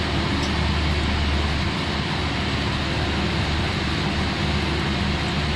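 Steady rushing noise with a low hum from a running fan.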